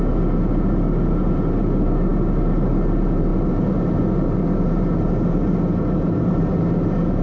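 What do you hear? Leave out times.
Cockpit noise of a Piper M600 in cruise: a steady low drone from its Pratt & Whitney PT6A turboprop engine and propeller, with the rush of air around the cabin.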